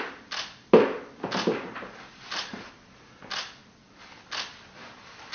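DSLR shutter firing again and again on an interval timer, about eight sharp clicks, mostly a second apart.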